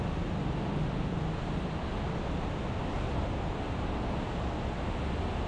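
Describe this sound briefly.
Steady rumble of traffic on the elevated road overhead, mixed with water splashing in a fountain.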